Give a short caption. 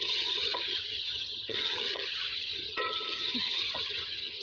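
A spatula stirring and scraping a thick curry in an aluminium pot with a steady sizzle.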